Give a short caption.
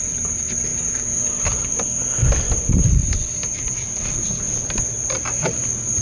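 Crickets chirring in one steady high tone.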